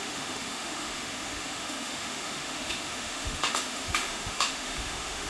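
Light clinks of a steel serving spoon against stainless steel plates and bowls, a handful of them about two and a half to four and a half seconds in, over a steady fan-like background hiss.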